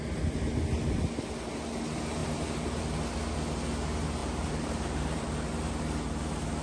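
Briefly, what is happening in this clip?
Motorboat engine running steadily under way, a low drone, over the rush of the boat's wake and wind buffeting the microphone.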